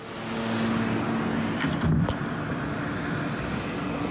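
New York City subway R160A train standing at an underground platform: a steady hum from the train under the station's noise, with a few loud clunks about two seconds in.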